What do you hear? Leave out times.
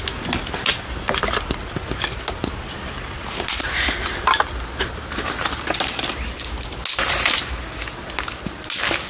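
Dry sticks being handled: scattered sharp snaps and knocks of wood on wood, with dry leaf litter crunching and rustling in between.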